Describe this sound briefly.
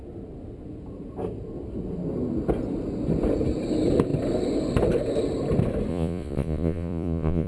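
Trams passing close by on the rails: steel wheels rolling over the track with a loud, rapid clicking clatter that builds as the first tram nears, eases briefly.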